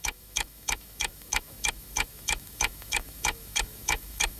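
Steady, even ticking, about three sharp clicks a second, like a clock. At the very end the ticking stops as a sudden loud noise breaks in.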